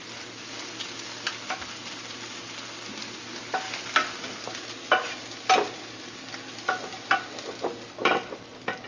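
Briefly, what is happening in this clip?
Scrambled eggs frying faintly in a nonstick frying pan, with irregular taps and scrapes as a wooden spatula stirs and breaks them up.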